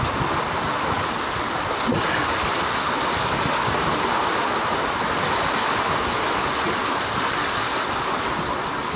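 Steady wash of small sea waves against a rock breakwater, with wind, and a short thump about two seconds in.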